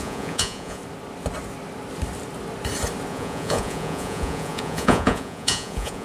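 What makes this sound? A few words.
pastry blender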